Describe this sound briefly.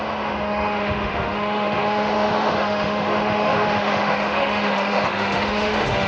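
Jet ski engine running at a steady speed, getting gradually louder as the craft comes closer.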